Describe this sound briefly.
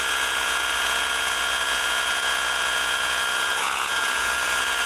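Cordless hammer drill, a Panasonic EZ6813 rebuilt with a brushless motor, boring into a concrete slab with a steady high whine.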